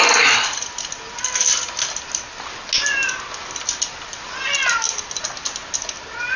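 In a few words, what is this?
cat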